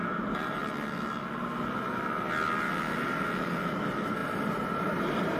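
Suzuki Satria FU motorcycle engine running at steady high revs while riding, with wind rushing over the microphone.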